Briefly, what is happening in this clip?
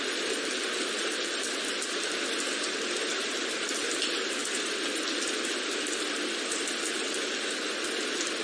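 Recorded rain ambience: a steady hiss of falling rain with scattered faint drop ticks, thin in the low end.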